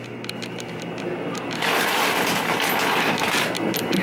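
Ice cubes clattering into a glass cup. The rush starts about two seconds in and lasts about a second and a half, with scattered clinks around it.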